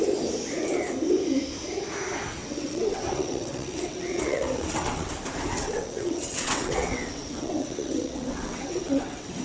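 A cage full of homing pigeons cooing, many overlapping coos without a break. A brief rattle of the wire cage about two-thirds of the way in.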